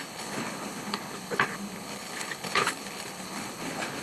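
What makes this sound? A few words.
stick tapping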